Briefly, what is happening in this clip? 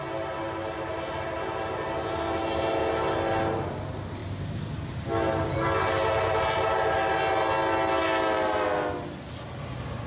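Lead GE Dash 9-44CW locomotive sounding its multi-chime air horn in three long blasts as the freight train approaches and passes.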